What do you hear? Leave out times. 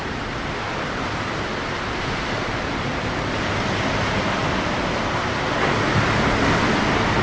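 Sea surf washing over a rocky shoreline: a steady hiss of water that swells and eases several times as waves come in.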